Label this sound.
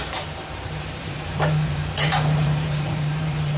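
spatula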